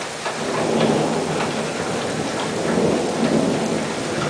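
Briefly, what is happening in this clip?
Thunder rumbling over steady rain.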